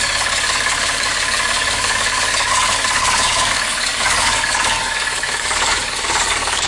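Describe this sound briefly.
Eicher 485 tractor's three-cylinder diesel engine running as the tractor pulls away and drives into a tin-walled shed.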